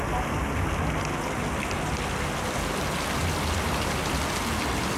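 Water splashing steadily from a thin wall-fountain spout into a canal pool, with a fluctuating low rumble of wind on the microphone.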